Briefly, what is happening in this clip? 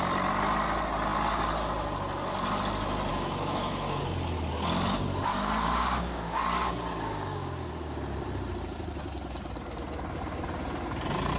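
Diesel engine of a TAF articulated forestry skidder running, revving up and falling back several times as the machine is driven, with a few short louder bursts at the peaks.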